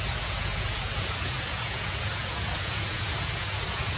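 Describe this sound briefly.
Steady, even outdoor background hiss with a low rumble underneath, with no calls or other distinct events.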